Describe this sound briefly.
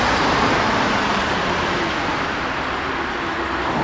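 Road traffic at a junction: cars and vans driving past.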